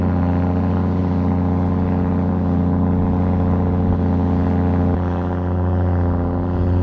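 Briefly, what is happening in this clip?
Heavy construction machine's diesel engine running steadily.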